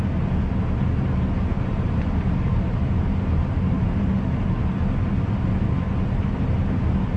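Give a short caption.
John Deere combine harvester running steadily at working speed, its engine and machinery making a continuous drone while the unloading auger empties grain into a trailer.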